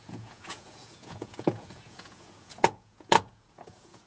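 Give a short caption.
Plastic trim clips of a Jaguar X-Type's door card popping out of the door as the panel is pulled off by hand.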